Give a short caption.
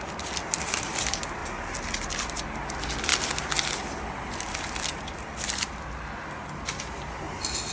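Handling sounds from a drawing desk: paper rustling and crinkling, with scattered small clicks and scrapes as art supplies are picked up and moved, over a steady low hum.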